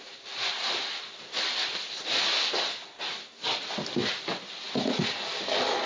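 Rustling and a few light knocks from handling close to the microphone, over a steady hiss.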